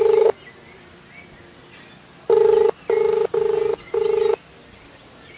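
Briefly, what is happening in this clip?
Phone ringback tone playing from a smartphone's loudspeaker.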